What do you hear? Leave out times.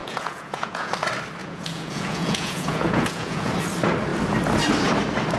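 Scattered clapping and shouts from a small crowd in a hall, with sharp knocks and thuds of wrestlers moving and grappling on the ring canvas.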